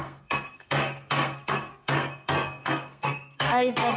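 Steel pestle pounding ginger and garlic in a stainless-steel mortar, about two and a half strokes a second. Each stroke is a sharp metallic knock with a short ring.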